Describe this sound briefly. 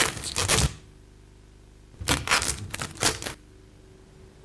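Close rustling and crackling of a cotton shirt being unbuttoned and pulled open. It comes in two short bursts.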